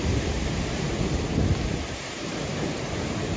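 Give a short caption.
Hurricane winds driving torrential rain, gusts buffeting the microphone with low rumbling surges.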